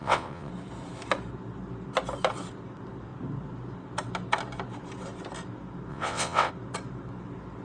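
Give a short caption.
Scattered hard-plastic clicks and taps as the toy refrigerator's clear shelves and pull-out drawer are handled and fitted. A faint steady low hum runs underneath.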